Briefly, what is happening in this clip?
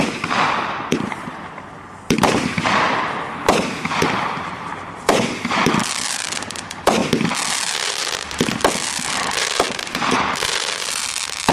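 Jaw Breaker 200-gram consumer firework cake firing.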